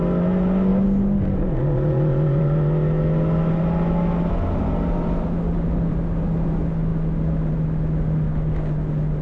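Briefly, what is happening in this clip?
Subaru turbocharged flat-four engine heard from inside the cabin, accelerating hard from a standstill.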